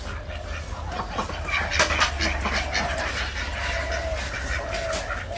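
Chickens clucking, with scattered short clicks and scrapes.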